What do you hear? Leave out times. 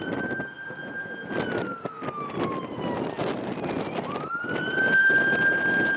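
Ambulance siren on a wail: each cycle jumps up quickly, holds briefly.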